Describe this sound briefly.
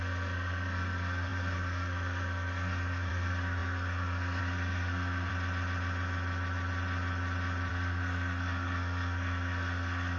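Ig-Max 1607 500W PC power supply running: a steady, unbroken low hum with several steady higher whines over it.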